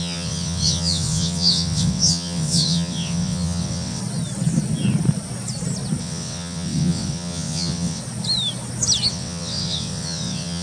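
Pearly-bellied seedeater (caboclinho-branco) singing in two bursts of quick, high, downward-slurred whistled notes, one at the start and another from about eight seconds in.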